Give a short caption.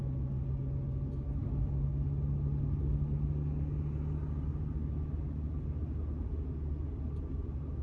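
A car being driven: a steady low rumble of engine and road noise.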